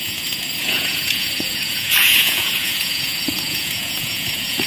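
Pieces of fish slipped into a pan of boiling coconut milk over a wood fire: a short splash about two seconds in, with a few small clicks of the spoon and fish against the pan, over a faint steady hiss.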